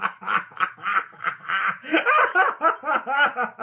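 A man laughing hard and helplessly: an unbroken run of loud laughs, about three or four a second.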